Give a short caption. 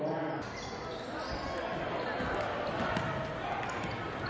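Live basketball game sound in a large gym: a basketball bouncing on the hardwood court in repeated sharp knocks, over players' and spectators' voices that echo in the hall.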